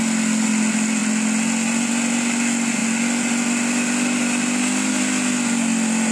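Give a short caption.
Engine of a student-built formula race car running at a steady, high pitch, its speed wavering slightly as the car turns circles.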